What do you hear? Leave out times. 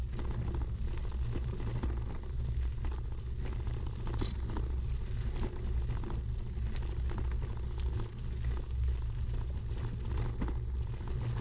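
Wind rumbling on the microphone of a bicycle-mounted camera, with tyres crunching and the bike rattling over a rough gravel track.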